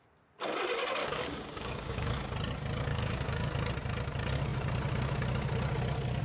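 1940 Allis-Chalmers B tractor engine started with the choke pulled out: about half a second in it cranks and fires right up, then settles into a steady run.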